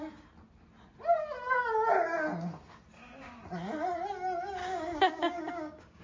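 Large black dog whining and howling in long calls whose pitch wavers: one starting about a second in, and a longer one from just under four seconds, with a few sharp clicks around five seconds in. The calls are an excited greeting as a person comes in through the door.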